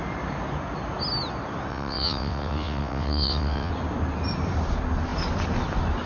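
Wind buffeting the microphone, a steady low rumble that grows stronger after about two seconds. A bird calls three times, about a second apart, in the first half.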